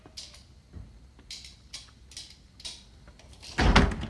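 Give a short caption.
Dull thuds.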